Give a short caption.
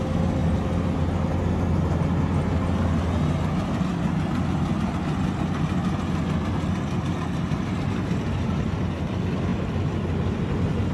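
Kubota DC-105X combine harvester running steadily while cutting ripe rice: a loud, even diesel engine hum with the machine's harvesting gear working.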